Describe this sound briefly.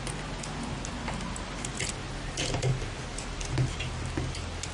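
Irregular small clicks and scrapes of pliers gripping and tugging at wires and insulation inside an electric scooter hub motor's stator, over a faint low hum.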